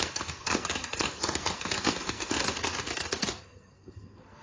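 Ground fountain firework crackling: a dense, rapid rattle of tiny pops from its glittering sparks, which stops abruptly about three and a half seconds in as the fountain burns out.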